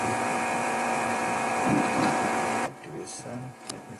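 Steady electrical mains hum, several steady tones at once, that cuts off suddenly about three seconds in, followed by a couple of faint clicks.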